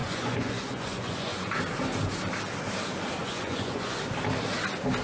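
Whiteboard eraser wiping across a whiteboard in repeated strokes: a steady rubbing.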